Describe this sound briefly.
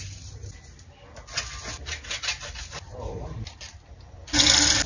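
A string of short, faint household handling sounds: rustling fabric and bedding, scrapes and scattered clicks, broken by brief gaps.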